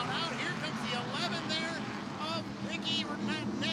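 A pack of SST Modified race cars running together around a short oval just after the green flag, their engines a steady drone under the track announcer's continuous call.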